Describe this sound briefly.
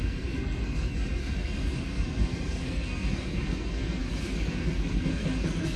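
Intermodal freight train rolling past, its container well cars making a steady, low rumble of wheels on rail.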